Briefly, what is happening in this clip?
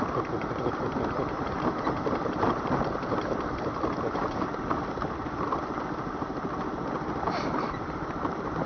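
Daelim Witty 100 scooter's engine running as it rides over a rough mountain track, with a few sharp knocks from bumps.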